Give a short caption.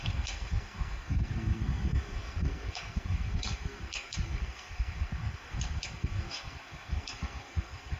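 Typing on a computer keyboard and clicking a mouse while editing text.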